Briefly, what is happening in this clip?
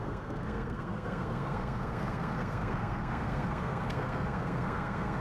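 Steady road and engine noise inside a moving car's cabin, a low, even rumble.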